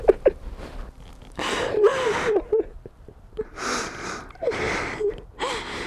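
A woman sobbing: sharp gasping in-breaths broken by short, wavering, high-pitched cries, in a run of bursts that dies away near the end.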